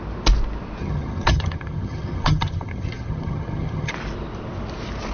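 A blade chopping pork: three loud strikes about a second apart.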